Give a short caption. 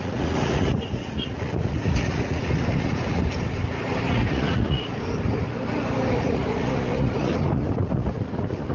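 Road vehicle running along a street, heard from on board with its engine rumble, tyre and traffic noise and wind on the microphone.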